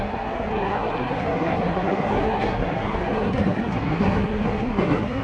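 Passenger train running along the track, heard from inside the rear car: a steady noise of wheels on rails, with a few faint ticks near the end.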